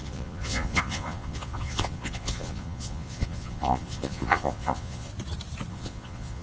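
Hens clucking softly as they eat: short low clucks scattered through, bunched about three and a half to four and a half seconds in, among many small sharp clicks of beaks pecking at food in straw.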